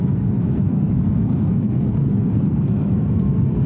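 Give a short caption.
Steady, deep drone of jet engines and airflow heard inside the cabin of an Airbus A330-300 climbing after takeoff, its Rolls-Royce Trent 700 engines running evenly with no change in pitch or level.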